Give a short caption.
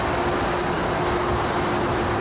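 Boeing 747 freighter's four turbofan engines running at taxi power: a steady, loud jet roar.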